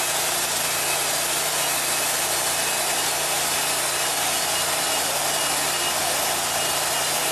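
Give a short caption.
Unimanix ARH-4070GDCS hot-water pressure washer jet blasting a metal plate to strip paint and rust: a continuous loud spray hiss over a low steady hum.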